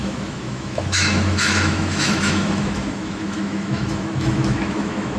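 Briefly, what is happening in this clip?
Outdoor ambience.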